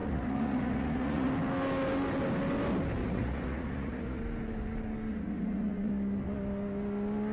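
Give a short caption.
Triumph Daytona 675 race bike's three-cylinder engine at racing speed, its note climbing and falling as it accelerates and slows.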